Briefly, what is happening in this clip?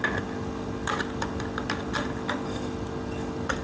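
Scattered light clicks and taps, about a dozen at irregular intervals, as the metal support tubes of a clothes-dryer stand and their threaded connector are handled and screwed together, over a faint steady hum.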